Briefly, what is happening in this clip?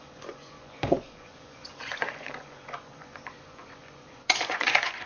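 Coffee dripping and pouring from an AeroPress.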